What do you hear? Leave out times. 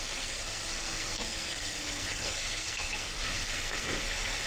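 Flour-coated chicken pieces deep-frying in hot oil in a stainless steel pan, a steady sizzle throughout.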